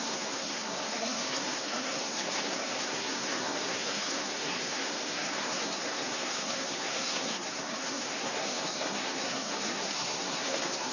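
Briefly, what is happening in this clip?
Automatic die-cutting machine running.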